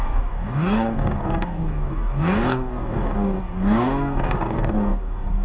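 BMW Z4 E85's 3.0-litre straight-six through a straight-through exhaust with the rear silencer deleted, heard right at the twin tailpipes in a tunnel: it revs up and drops back three times, about a second and a half apart, with a couple of sharp cracks near the end.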